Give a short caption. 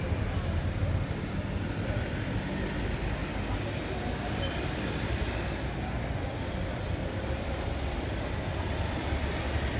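Steady low rumble of distant city traffic, with no thunder heard.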